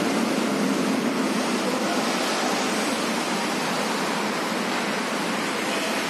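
Steady, even rushing noise of a downtown city street, with no single event standing out.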